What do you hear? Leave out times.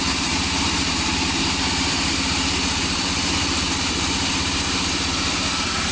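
Large band saw running with a steady hum, its blade sawing lengthwise through a small teak log with a continuous hiss.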